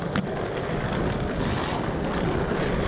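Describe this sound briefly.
Skateboard wheels rolling over smooth concrete, a continuous rumble, with a few sharp clacks from the board.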